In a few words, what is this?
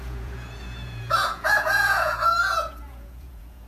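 rooster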